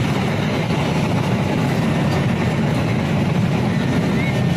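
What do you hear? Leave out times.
Level-crossing warning alarm sounding an alternating two-tone signal.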